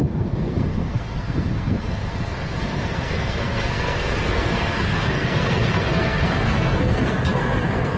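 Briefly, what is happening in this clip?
A train passing close by but out of sight.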